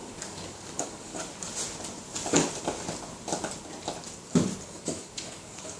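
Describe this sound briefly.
Puppies scrabbling and playing on a newspaper-covered floor: scattered soft taps, scuffs and paper rustles from paws and toys.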